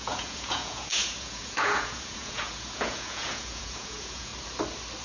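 Kitchen clatter: a series of separate sharp clinks and knocks of utensils and dishes on a counter, the two loudest a little over a second and about one and a half seconds in, then fainter taps.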